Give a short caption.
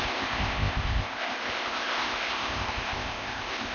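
Wind buffeting the microphone over the steady wash of sea waves on a rocky shore.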